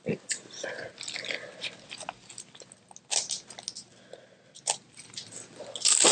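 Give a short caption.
Boiled crawfish being eaten close to the microphone: sharp cracks of shells being broken and peeled, with chewing in between.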